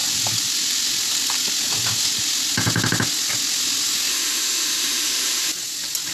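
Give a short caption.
Food sizzling faintly in pans on the hob while a wooden spoon stirs the pot.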